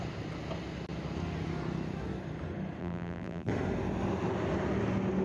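Dump truck's engine running while its raised bed tips a load of soil out. The engine gets louder with a stronger steady hum nearly three and a half seconds in.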